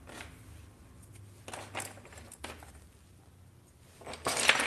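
Small knocks and rustles of tools being handled, scattered over a steady low hum, with a louder rustle near the end.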